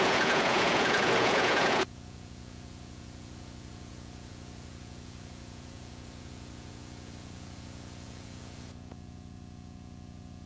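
Steady rush of wind-tunnel airflow around a model aircraft, cutting off abruptly about one and a half seconds in. What remains is a faint hiss with a steady low hum.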